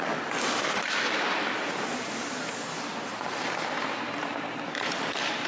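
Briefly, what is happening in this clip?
Hockey rink sounds: skate blades and goalie pads scraping and sliding on ice, with sharp cracks of a stick striking a puck and pucks hitting the pads.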